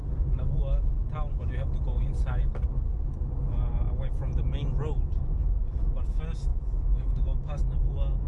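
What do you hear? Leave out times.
Steady low rumble of a Subaru car's engine and tyres, heard from inside the cabin while driving, with people talking over it.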